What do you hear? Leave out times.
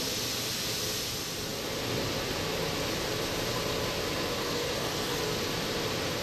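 KAFO RVM-5122 gantry machining center drilling into a plate under jets of coolant: a steady hiss of coolant spray over the machine's running noise.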